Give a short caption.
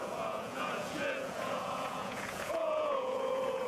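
Large crowd of marchers chanting and shouting together, many voices overlapping at a steady, loud level.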